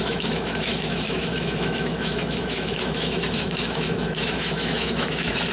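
A small folded slip of paper being unfolded and handled: faint, irregular crinkling and rustling, over a low steady hum.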